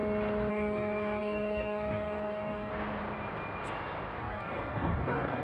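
Shipyard machinery noise: a steady mechanical drone with held tones that stops about two and a half seconds in. Dense noisy clatter follows, with a few sharp clicks near the end.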